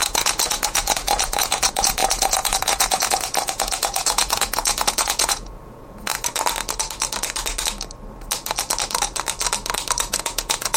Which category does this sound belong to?
Sound effects > Objects / House appliances